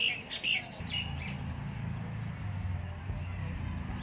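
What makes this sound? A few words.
bird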